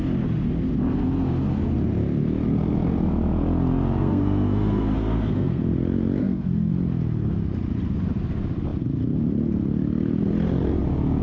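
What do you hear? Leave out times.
KTM Adventure motorcycle engine running through a Yoshimura R77 full-system exhaust, heard from the saddle. Its pitch rises and falls over and over as the throttle is opened and closed.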